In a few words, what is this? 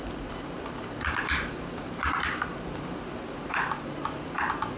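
computer keyboard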